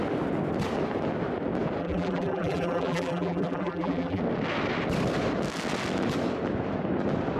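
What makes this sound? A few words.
fireworks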